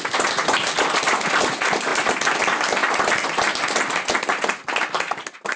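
Audience applauding: many people clapping steadily, thinning out near the end.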